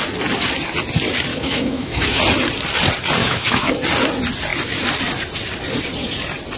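Raspberry leaves and canes rustling and crackling as a hand reaches into the bush and picks berries, with irregular light crackles, the loudest about two and a half seconds in.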